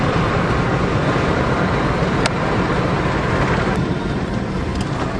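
Steady engine and road noise of a moving road vehicle, a continuous low rumble with a few faint ticks.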